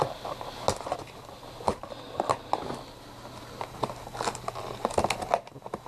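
Hands working at stiff box packaging to get it open: scattered, irregular clicks and crinkles.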